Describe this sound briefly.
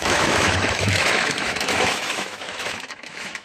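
Cardboard box being torn open, with stapled flaps pried out with pliers.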